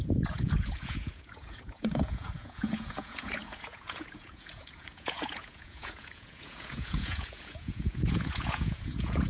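Hands sloshing and splashing through shallow muddy water while groping for fish, with a low gusty rumble. A single sharp knock about one and a half seconds in is the loudest moment.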